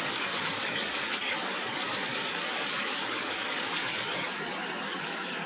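Steady rush of running water: an even, unbroken hiss, with a few faint ticks over it.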